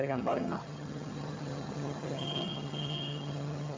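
A man's voice for the first second, then a steady low background hum, with a short high-pitched double tone about halfway through.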